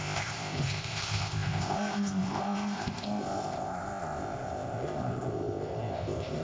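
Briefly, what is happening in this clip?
Rally car engines at full throttle on a gravel stage, the pitch falling and rising through gear changes as a car approaches and passes.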